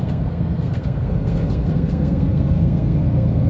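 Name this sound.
bus engine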